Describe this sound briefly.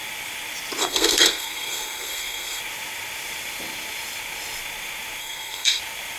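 Sheet-metal clicks and a short scrape as a kerosene heater's burner and wick assembly is lifted up off its fuel tank.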